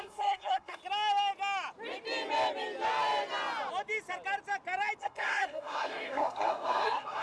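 A crowd of men and women shouting political slogans together in short, repeated chanted phrases. The group voices thicken into a dense mass of overlapping shouts around two to three seconds in.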